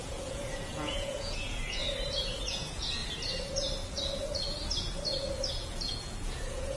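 A small songbird singing a quick series of about a dozen repeated high two-part notes, roughly two or three a second, stopping near the end. A lower steady note sounds on and off several times beneath it over a low outdoor rumble.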